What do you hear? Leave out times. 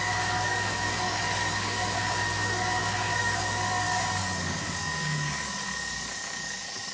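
2x42-inch belt sander running steadily with a hum and a high hiss while a VG10 knife edge is sharpened on its fine-grit belt.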